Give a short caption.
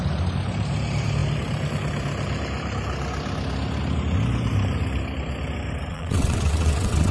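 Volkswagen bus engines running at low revs as the vans move slowly, a steady low drone that shifts a little in pitch.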